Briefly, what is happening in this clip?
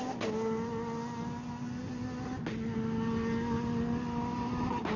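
Renault Clio rally cars driven flat out, engines revving high and dropping at each gear change as they pass one after another.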